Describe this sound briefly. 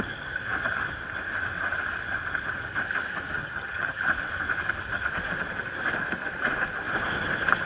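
Water splashing and slapping against a windsurf board sailing over choppy water: a continuous hiss broken by many small crackling splashes.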